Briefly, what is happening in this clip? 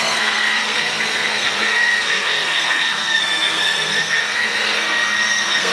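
Corded electric belt sander running continuously over a plywood panel, a steady motor whine over the grinding of the belt.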